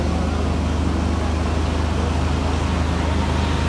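A steady low rumble under a continuous noisy background hum, with no sudden events.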